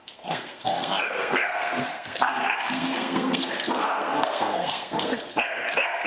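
Basset hound puppy barking almost without pause, starting about half a second in after a couple of short sounds.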